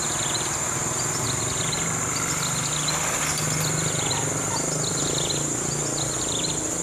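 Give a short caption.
Diesel-electric locomotive running light and approaching slowly.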